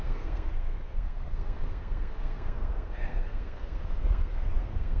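Wind buffeting the microphone in gusts, with small waves washing on a pebble beach underneath.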